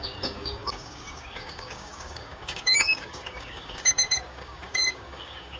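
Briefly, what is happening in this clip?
Brushless ESC power-up beeps, played through the motor as the 3-cell LiPo is plugged in.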